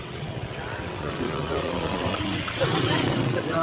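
A motor vehicle's engine rumble going by, growing louder toward the end.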